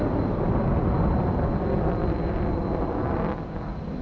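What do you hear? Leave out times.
Jet aircraft engine noise.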